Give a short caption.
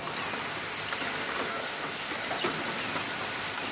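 Automatic hanger hook assembly machine running: a loud, steady hiss with many small irregular clicks and knocks from its pneumatic cylinders and feeders.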